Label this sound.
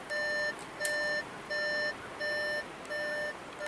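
car chime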